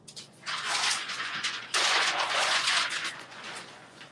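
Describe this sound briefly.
Rustling of a large white sheet being handled and laid over a heat press platen, with a few small clicks.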